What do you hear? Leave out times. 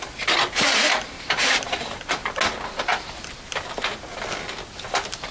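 Thin steel hem trim being worked by hand up over the edge of a steel wall panel.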